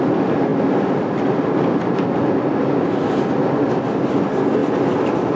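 Loud, steady, even rumbling noise with no rhythm and no clear pitch.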